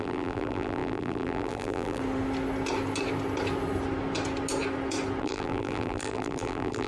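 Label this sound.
frying pan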